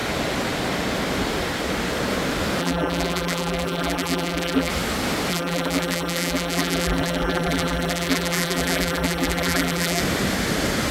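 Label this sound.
waterfall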